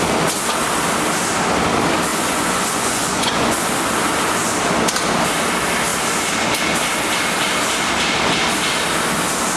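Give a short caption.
Automatic wood-door painting line running.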